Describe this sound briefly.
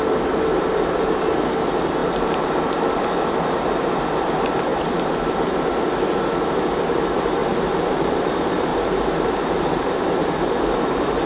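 Steady engine and airflow noise inside the cabin of an Airbus A320 airliner descending to land, with a steady hum running through it.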